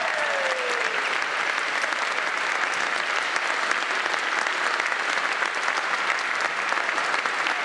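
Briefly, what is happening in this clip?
Audience applauding steadily, with a few cheers rising and falling in pitch over the clapping.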